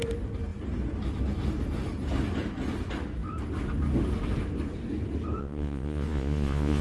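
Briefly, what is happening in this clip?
R46 New York City subway car running at speed through a tunnel.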